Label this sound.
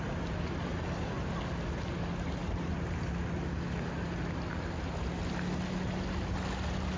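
boat engine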